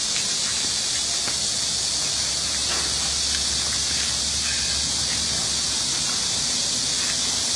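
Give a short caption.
Steady high-pitched hiss with no change in level.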